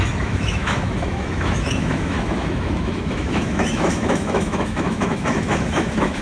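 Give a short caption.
Freight train cars rolling past close by: a steady rumble of steel wheels on rail with a repeated clickety-clack as the wheels cross rail joints.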